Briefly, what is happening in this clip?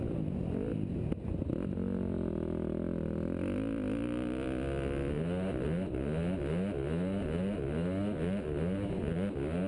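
KTM 250 SX-F motocross bike's single-cylinder four-stroke engine, revving hard and dropping back again and again as the bike accelerates down the straights and shuts off for turns and jumps, heard from a helmet-mounted camera.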